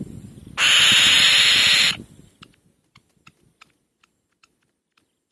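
Black-winged kite at the nest giving one harsh, hissing screech about half a second in, lasting over a second and cutting off sharply, over low rustling from the birds in the nest. Faint ticks follow.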